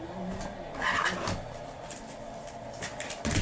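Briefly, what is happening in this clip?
Soft, scattered rustles and clicks of a boxed trading-card set being opened and its cards handled.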